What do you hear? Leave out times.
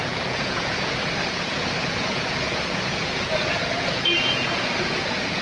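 Traffic on a rain-soaked, flooded street: a steady hiss of cars driving through water.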